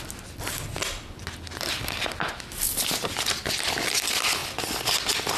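Canadian polymer banknotes being counted and handled, crinkling and rustling with many small snaps. The crackle gets busier about halfway through.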